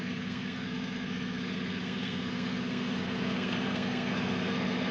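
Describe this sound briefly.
Union Pacific rotary snowplow train working through deep snow: heavy diesel engines and the blower running with a dense, rushing noise.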